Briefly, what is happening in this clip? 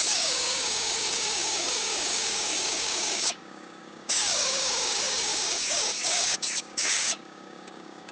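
Pneumatic hand drill drilling holes through a steel bracket.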